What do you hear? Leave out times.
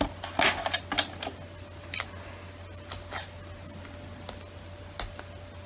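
LEGO bricks clicking and tapping as small plastic pieces are handled and pressed together.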